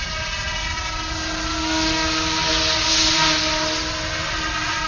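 Whine of an RC scale helicopter's direct-drive brushless motor and rotor in flight overhead, several steady tones at once, swelling louder with a rushing hiss about two seconds in and easing back about a second later. Wind rumbles on the microphone underneath.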